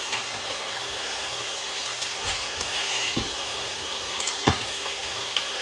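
A few soft knocks and a brief scrape as a soap loaf and bar are handled on the wooden frame and plastic base of a wire soap cutter, the sharpest knock near the end, over a steady hiss.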